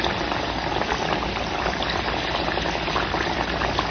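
A batch of papdi dough rounds frying in ghee that is only lightly hot over a low flame: a faint, steady fizz of small bubbles with fine crackles throughout. This is the slow, gentle frying the cook wants so the papdi cook through and turn crisp.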